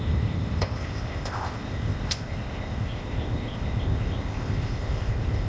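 A single sharp click about two seconds in, as a lighter is struck to light newspaper in the burner, over a low steady hum.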